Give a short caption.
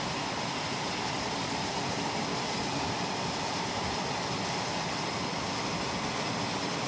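Jet aircraft engines running on a carrier flight deck.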